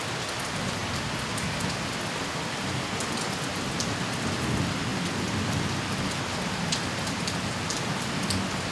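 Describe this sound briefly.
Steady rain falling on foliage.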